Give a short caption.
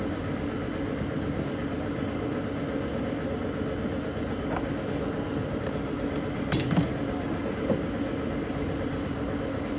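A steady mechanical drone, with a few sharp metallic clinks of hand tools as engine-bay fittings are undone.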